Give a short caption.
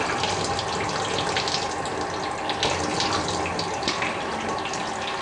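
Steady shower of water running from a small handheld spray head and splashing onto a plastic cage tray, with faint ticks of splashing as a budgie bathes in it.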